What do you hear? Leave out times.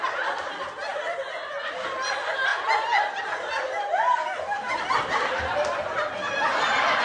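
People laughing without a break through the whole stretch.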